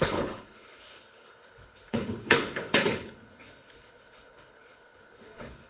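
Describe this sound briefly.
Kitchenware being handled.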